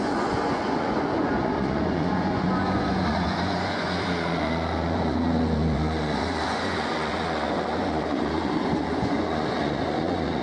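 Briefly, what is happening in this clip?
Class 158 diesel multiple unit pulling out of the platform and running past close by.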